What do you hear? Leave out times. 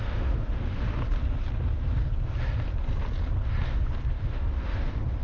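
Wind buffeting the microphone of a camera riding along on a mountain bike: a steady low rumble, with many light clicks and rattles scattered through it.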